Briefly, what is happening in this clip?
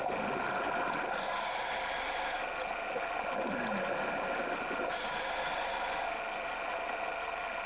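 Scuba diver breathing through a regulator underwater.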